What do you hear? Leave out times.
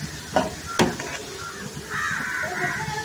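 A spatula knocks and scrapes against the pan a few times as the snack pieces are turned in the simmering seasoning. Crows caw repeatedly in the background.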